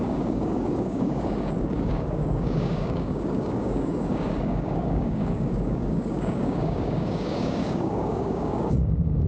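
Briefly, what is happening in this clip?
Wingsuit freefall: loud, steady wind rushing over the camera microphone as the flyer glides at speed.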